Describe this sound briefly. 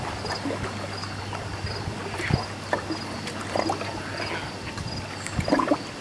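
Small waves lapping irregularly against the shore and dock, while an insect chirps steadily at an even rate in the background.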